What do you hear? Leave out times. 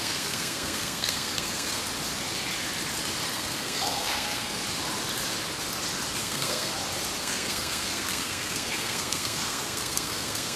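Water dripping in a cave.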